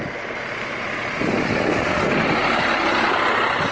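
A heavy vehicle passing close by, a rushing noise that swells to its loudest about three seconds in and then eases off.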